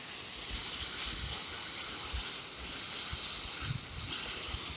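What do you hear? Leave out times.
Oxy-fuel cutting torch hissing steadily as its flame and oxygen jet cut a 30° bevel around a steel plate circle.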